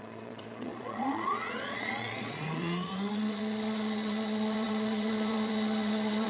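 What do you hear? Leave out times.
Hobby CNC mill's spindle, fitted with a 6 mm four-flute endmill, spinning up.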